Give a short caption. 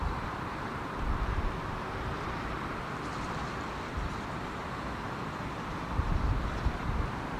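Steady outdoor rumble and hiss, of the kind distant traffic makes, building slowly.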